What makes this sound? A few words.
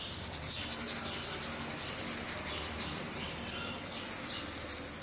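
insect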